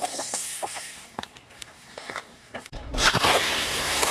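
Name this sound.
crushing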